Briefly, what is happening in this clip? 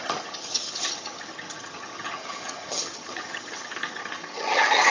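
A small self-balancing two-wheeled robot's geared drive motors whirring as its wheels drive it back and forth on a hard floor.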